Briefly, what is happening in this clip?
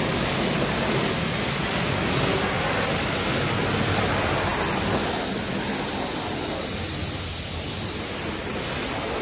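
High-pressure spray wand at a self-serve car wash, hissing steadily as it sprays water over the car's bodywork.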